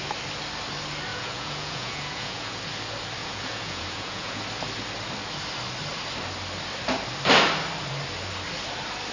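Steady hiss of background noise, with a brief louder rush of noise nearly seven and a half seconds in, just after a small click.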